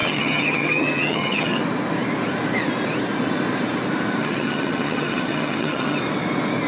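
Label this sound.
electric motor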